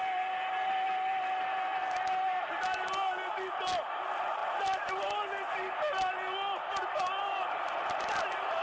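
A football commentator's long, held goal shout over a stadium crowd celebrating a goal; the shout ends about two and a half seconds in. Excited shouting voices and crowd noise go on after it.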